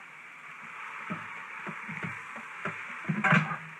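Chicken going into the hot steel inner pot of an Instant Pot on sauté and sizzling, with a spatula knocking and scraping against the pot. The loudest burst comes about three and a half seconds in.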